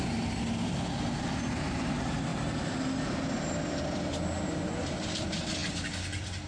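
Garbage truck's engine rumbling as the truck drives past close by and pulls away, the rumble easing off toward the end, with a short run of metallic rattles past the middle.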